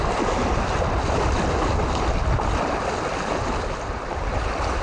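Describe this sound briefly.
Wind buffeting the microphone over a steady rushing noise.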